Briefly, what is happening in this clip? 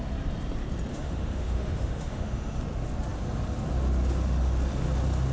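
Motorcycle-sidecar tricycle engine approaching from behind.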